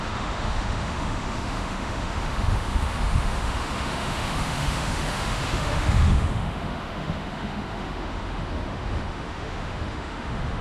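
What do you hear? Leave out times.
City street traffic noise.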